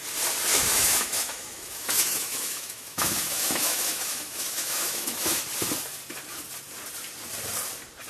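Rustling and rubbing from hands working a rag and a new outboard oil filter while its O-ring is pulled out. It comes in uneven bursts, with a few short clicks.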